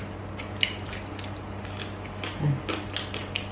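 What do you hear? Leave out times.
Soft chewing and mouth sounds of people eating sushi: scattered faint clicks and smacks, over a steady low hum.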